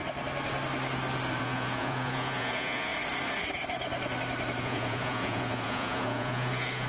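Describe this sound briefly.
2014 MINI Cooper S's turbocharged 2.0-litre four-cylinder engine on track, pulling hard, its pitch climbing and dropping again and again with throttle, gear changes and braking for corners, over steady road and wind noise.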